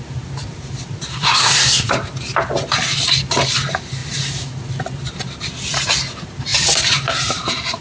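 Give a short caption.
Pages of a large hardcover photo book being turned by hand one after another: brief, irregular paper swishes and rustles, some ending in a light slap as the page lands, over a faint steady hum.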